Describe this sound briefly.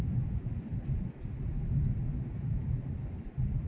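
Airliner cabin noise during the descent: a loud, steady low rumble of engines and airflow that wavers in loudness.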